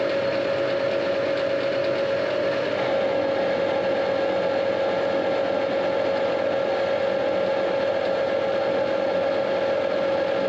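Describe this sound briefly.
JFMT metal lathe running with its spindle turning a long shaft between centres: a steady mechanical whine with a strong, even tone.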